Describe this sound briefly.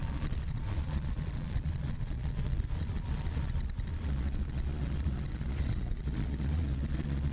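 Onboard sound of a motorcycle being ridden: steady wind buffeting on the microphone over the engine, whose pitch rises and falls gently with the throttle.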